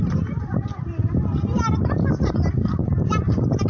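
A group of children chattering and calling out together, some voices high-pitched, over a steady low rumble.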